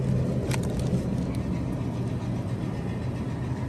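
Steady low hum and rumble of supermarket refrigerated display cases, with a couple of faint clicks about a second in and a brief dropout just before the end.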